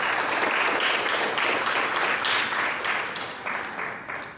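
Small audience applauding, the clapping fading away near the end.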